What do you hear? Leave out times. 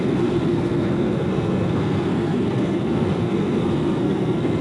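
Boeing 777-200ER's Pratt & Whitney PW4074D turbofans running at a steady low thrust, heard from inside the cabin over the wing as the jet rolls on the ground: an even, heavy hum and rush.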